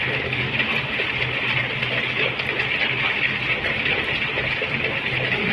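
Steady rain falling on shallow standing water, a continuous even hiss.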